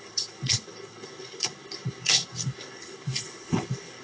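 Trading cards being handled and flipped: scattered light clicks and flicks of card stock, with one sharper snap a little past halfway.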